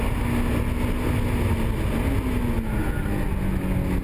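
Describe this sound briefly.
Honda S2000's four-cylinder engine heard from inside the cabin under hard track driving.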